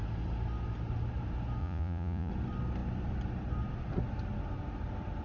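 Steady low rumble of a car's engine and road noise heard inside the cabin while driving.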